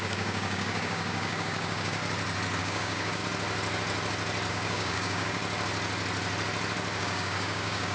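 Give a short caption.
A 2015 Yamaha FZ-07's 689 cc parallel-twin engine, fitted with an aftermarket exhaust, is started on its electric starter.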